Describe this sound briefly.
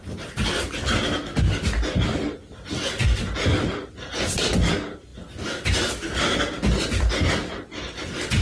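A man's heavy, rapid panting as he does burpees, one hard breath after another.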